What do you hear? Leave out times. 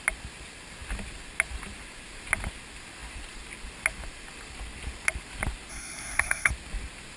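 Mountain bike rolling down a rocky gravel track.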